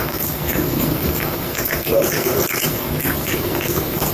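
Jack Russell terrier chewing a dried chicken breast fillet treat: faint, irregular clicks of its teeth working the chewy strip.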